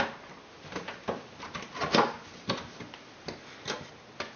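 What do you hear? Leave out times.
Hard drive being slid into a drive bay of a Synology DiskStation DS413j's metal drive cage.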